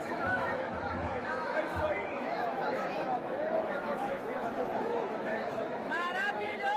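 Crowd chatter: many people talking at once in a packed group. Near the end one voice rises above the rest.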